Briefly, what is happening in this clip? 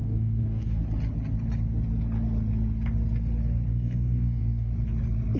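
Several Ferrari supercar engines running at low revs as the cars crawl past one after another.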